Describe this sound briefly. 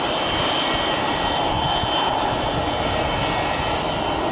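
McDonnell Douglas MD-80-series airliner's rear-mounted jet engines running at taxi power.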